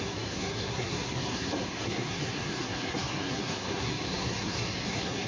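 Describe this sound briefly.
Passenger coaches of a departing train rolling past, wheels clacking over the rail joints and getting gradually louder as the train gathers speed.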